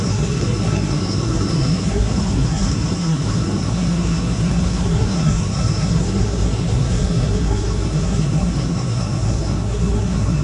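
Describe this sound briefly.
Helicopter in flight, heard from inside the cabin: a loud, steady drone of engine and rotor.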